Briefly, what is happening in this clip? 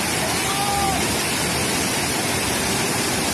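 Waterfall pouring over rock ledges at close range: a steady, even rush of falling water.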